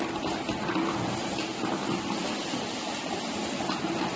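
Automatic labelling machine running: a steady mechanical hum from its motors and conveyor, with irregular light clicks from the mechanism.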